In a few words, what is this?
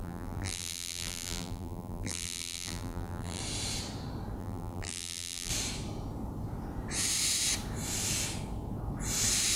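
owl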